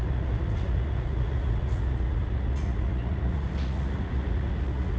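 Steady low drone of a lake cruise boat's engine, heard from inside the passenger cabin, growing slightly louder near the end, with a few faint ticks.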